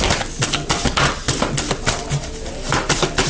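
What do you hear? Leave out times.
A deck of tarot cards being shuffled by hand.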